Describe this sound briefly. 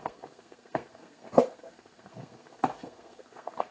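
Irregular plastic clicks and knocks of DVD keep cases being handled by hand.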